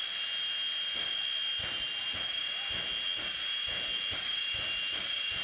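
Jet dragster turbine engines running hard at the start line during a smoke show: a loud, steady high-pitched whine with a rushing hiss, over an irregular low rumbling pulse.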